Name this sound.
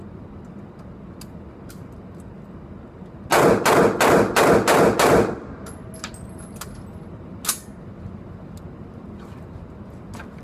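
rifle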